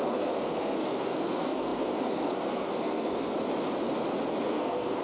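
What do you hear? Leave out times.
Whitewater river rapids rushing over rocks close by: a steady, unbroken sound of churning water.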